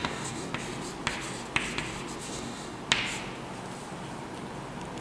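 Chalk writing on a chalkboard: a string of sharp taps as the chalk strikes the board, with light scratching between them, then one more tap about three seconds in.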